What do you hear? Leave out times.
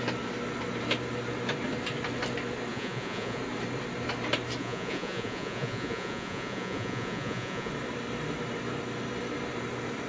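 Electric motor of an industrial sewing machine running steadily with a low hum while the machine sits idle, with a few light clicks as the needle area and thread are handled.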